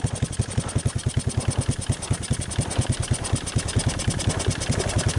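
Suzuki QuadSport 230 ATV's single-cylinder four-stroke engine idling, a steady low putter of about ten beats a second.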